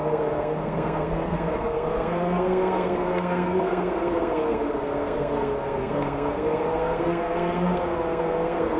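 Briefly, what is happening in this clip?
Segway x2 self-balancing scooter's electric drive motors whining steadily while riding, the pitch drifting slightly up and down with speed, over a low rumble.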